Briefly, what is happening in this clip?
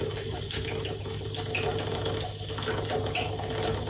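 A person drinking water in long gulps from a gallon plastic water jug: faint swallowing and sloshing.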